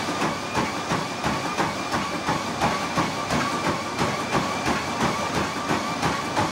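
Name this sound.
treadmill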